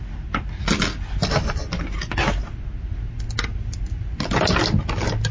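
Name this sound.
tools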